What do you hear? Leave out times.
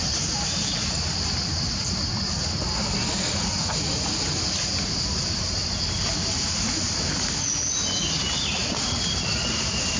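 Steady high-pitched insect chorus, with scattered short chirps and a low outdoor rumble.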